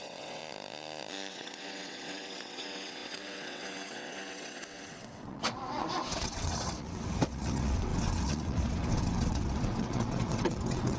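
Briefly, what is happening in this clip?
MIG welding on aluminum plate.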